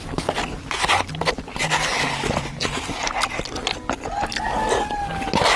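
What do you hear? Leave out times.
Close-miked eating sounds of someone finishing instant-ramen broth with rice mixed in: wet chewing and slurping, broken by many sharp little clicks.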